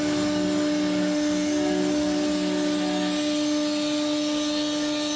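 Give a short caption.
A 6090 CNC router's spindle runs with a V-bit carving a relief pattern into MDF: a steady hum with cutting noise, and lower tones that switch on and off as the axes move.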